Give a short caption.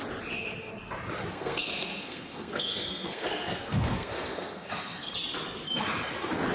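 Squash rally: the ball is struck and smacks off the court walls again and again, with short high squeaks of players' shoes on the hardwood floor.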